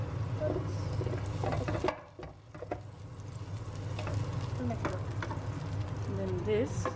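Diced bacon sizzling and frying in oil in a nonstick pan as it is stirred with a wooden spoon, very loud over a steady low hum. A sharp knock about two seconds in is the loudest moment.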